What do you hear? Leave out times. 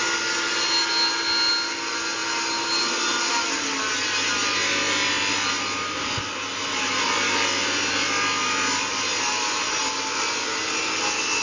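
Bosch GTS10J table saw ripping a 15 mm plywood board.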